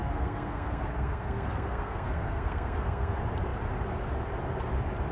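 Steady low rumble of traffic on the George Washington Bridge overhead, heard as outdoor ambience without distinct events.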